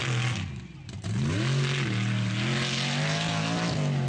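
Big-tire tube-chassis buggy's engine revving hard: the revs climb, drop off briefly about a second in, then climb again and hold high. A rush of flung dirt sounds over the engine.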